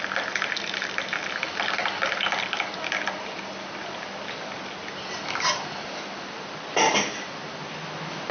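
Hot drink poured from a pan through a stainless steel mesh strainer into a glass cup, splashing and trickling for about three seconds before thinning to a few drips. A single sharp knock about seven seconds in.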